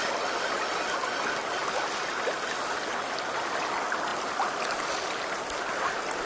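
Steady hiss of a small creek's running water, with a few faint clicks in the second half.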